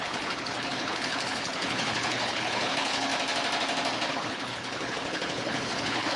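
Homemade differential-driven power hammer pounding sheet metal between its dies in a fast, steady train of blows, shrinking the panel as it is fed through. The pace dips briefly about four and a half seconds in, then picks up again.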